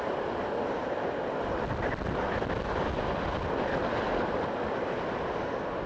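Steady wind rush and road noise on the camera of a motorcycle riding at road speed.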